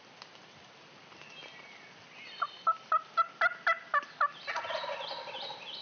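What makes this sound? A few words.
turkey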